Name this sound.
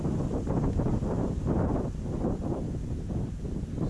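wind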